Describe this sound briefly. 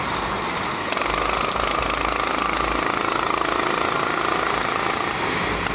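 Rental go-kart's 270cc four-stroke single-cylinder Honda engine running hard, heard from on board the kart, rising and falling in pitch as it accelerates and slows through the corners.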